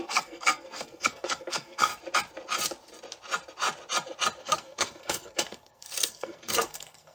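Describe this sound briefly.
Draw knife shaving and scraping the back of an Osage orange bow stave: many quick, short strokes of steel over hard wood.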